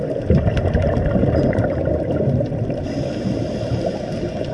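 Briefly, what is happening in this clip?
Underwater ambience picked up by a camera in its waterproof housing: a steady low churning rumble of moving water.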